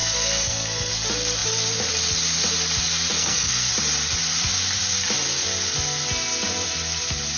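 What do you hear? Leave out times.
Minced chicken and chopped onion sizzling in hot oil in a non-stick wok, stirred with a silicone spatula that scrapes and taps against the pan now and then.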